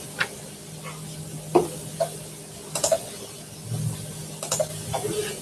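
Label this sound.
desk clicks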